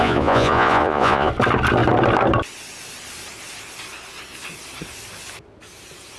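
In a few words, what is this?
spray bottle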